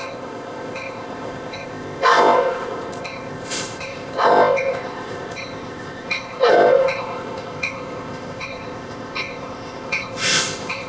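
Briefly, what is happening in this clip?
Diesel locomotive air horn sounding four blasts, the first the longest, over the rumble of a freight train rolling past. Later, two short, sharp bursts of hiss cut through the steady rolling noise.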